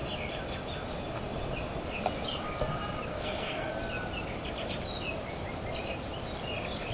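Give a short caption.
Small birds chirping again and again over a steady background hiss of outdoor ambience.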